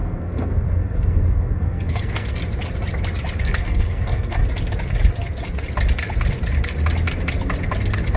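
A bottle of motor oil mixed with RVS treatment gel being shaken vigorously, the liquid sloshing in quick, irregular strokes from about one and a half seconds in.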